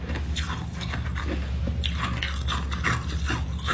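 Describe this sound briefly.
Hard, hollow cylindrical ice cubes being bitten and crunched close to the microphone: a fast, irregular run of sharp cracks and crunches. Ice clinks in the bowl as pieces are picked out, over a steady low hum.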